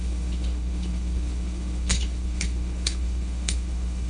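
Small fly-tying scissors snipping off the butt ends of hen feathers tied in at the hook: two faint snips in the first second, then four sharper snips about half a second apart in the second half, over a steady low hum.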